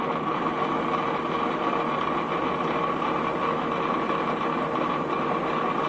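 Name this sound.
lathe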